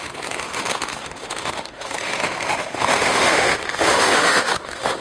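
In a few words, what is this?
aluminium foil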